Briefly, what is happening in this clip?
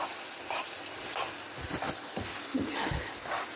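Carrots and peas being stirred into a sizzling onion-tomato masala in a frying pan: a steady sizzle.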